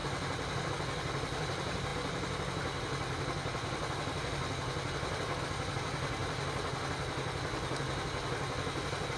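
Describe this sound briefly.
Water pump engine running steadily at a constant speed, feeding the hose that fills the fish holding pool.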